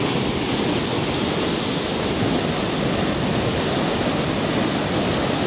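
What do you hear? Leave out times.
Ocean surf breaking over a rocky shore.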